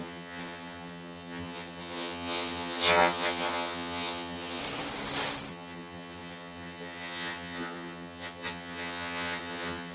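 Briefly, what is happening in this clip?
Plastic bags and a PVA film bag crinkling and rustling under the hands.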